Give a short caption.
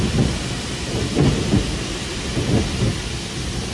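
Tunnel car wash heard from inside the car: water and soap spray drumming on the roof and glass.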